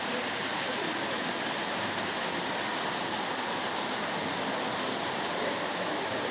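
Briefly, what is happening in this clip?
Tinplate O gauge model trains running on their track: a steady whirring rattle of wheels on tinplate rails.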